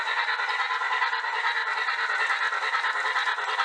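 HO-scale Precision Craft Models Reading T-1 steam locomotive model running past on its track under DC power, its motor and gear drive making a really loud, steady whir with a fast rattle in it. Its sound decoder is not active on DC, so this is the bare mechanism.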